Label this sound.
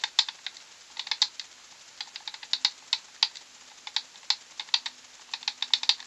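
mouse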